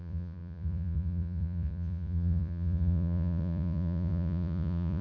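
ABT-tuned Audi TT RS-R's turbocharged five-cylinder engine revving. It runs uneven and choppy at first, then about two and a half seconds in settles into a steady, held rev.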